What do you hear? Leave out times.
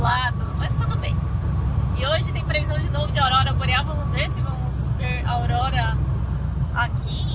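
Inside a motorhome's cab while driving: steady low engine and road rumble.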